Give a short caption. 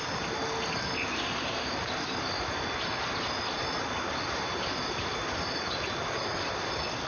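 A quiet, steady evening chorus of crickets and other insects trilling, with a few short high chirps scattered through it.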